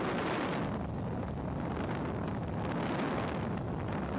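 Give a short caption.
Cockpit sound of a 1946 Ercoupe 415-C in flight with the windows open: the steady drone of its small piston engine and propeller under rushing air.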